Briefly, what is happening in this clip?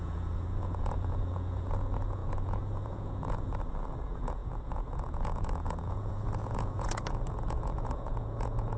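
Car in motion.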